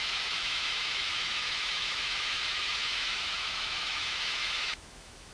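Piper Tomahawk cabin noise at full takeoff power during climb-out, engine and slipstream heard as a steady hiss. About four and a half seconds in it cuts off suddenly to a much fainter hiss.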